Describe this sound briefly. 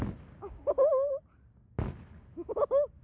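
Aerial firework shells bursting overhead.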